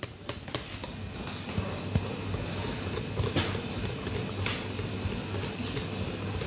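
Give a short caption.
Wire whisk beating pancake batter in a glass bowl.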